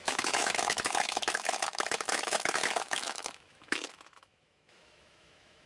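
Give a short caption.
Car tyre slowly rolling over and crushing small brittle objects: two long spells of loud, dense crackling and crunching.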